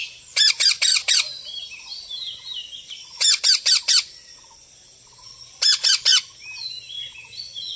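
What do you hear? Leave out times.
Rose-ringed parakeets (Indian ringnecks) calling, with a young bird begging.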